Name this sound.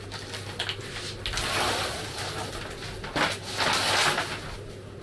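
foam sheet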